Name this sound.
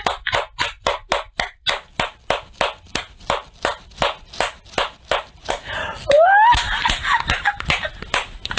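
laughter and clapping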